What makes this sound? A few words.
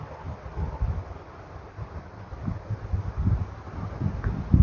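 wind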